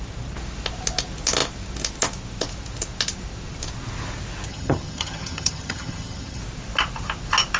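Scattered light clicks and taps from small plastic makeup containers being handled over a glass baking dish, as a cream tube is squeezed and a jar is picked up. There are a few sharp clicks in the first seconds and a quick cluster near the end.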